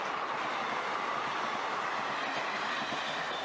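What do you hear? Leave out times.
Express passenger train hauled by a WAP-4 electric locomotive passing at speed.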